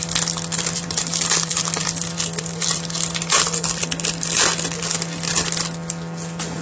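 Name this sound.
plastic wrapper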